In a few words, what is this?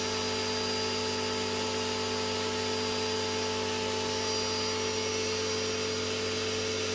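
pressure washer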